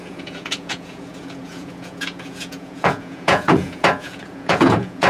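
Clicks and clinks of a handheld shower head and its hose fitting knocking together as they are lined up to be screwed on: a few faint clicks, then a run of sharp ones in the second half.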